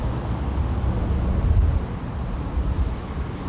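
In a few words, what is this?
traffic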